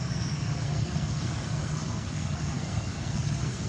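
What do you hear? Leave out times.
A steady low engine hum, like a motor vehicle running or idling, over an even background hiss.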